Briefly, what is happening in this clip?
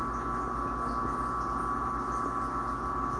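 Steady hum with a constant high whine, the running noise of reef aquarium equipment.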